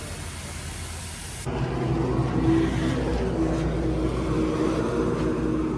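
Compressed air hissing from an air hose into a truck tyre's inner tube as it is inflated to find a slow leak. About two seconds in, the sound cuts abruptly to a steady, louder motor hum.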